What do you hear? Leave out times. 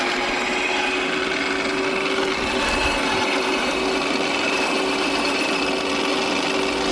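Electric garden shredder running at speed as conifer branches are fed in, its motor's steady hum under the crunch and rattle of wood being chipped.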